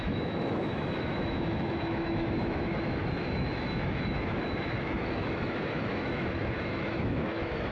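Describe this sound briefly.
Jet engines of a KLM Airbus A330-300 airliner running loudly and steadily, a dense rushing noise with a steady high whine over it.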